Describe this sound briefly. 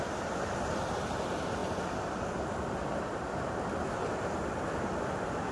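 Ocean waves breaking and washing over a rocky shoreline: a steady rush of surf.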